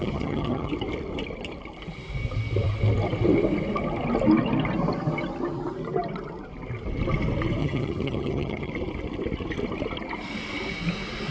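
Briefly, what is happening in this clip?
Scuba divers' exhaled bubbles gurgling and rushing past the mic underwater.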